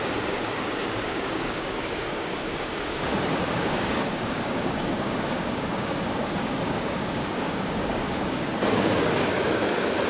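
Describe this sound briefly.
Rushing white water of a river's rapids and small waterfall.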